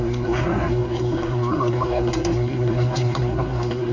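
A flock of hens clucking with short, scattered calls while they feed, with light clicks from pecking, over a steady low hum.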